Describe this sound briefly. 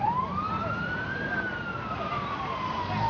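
Emergency-vehicle siren wailing.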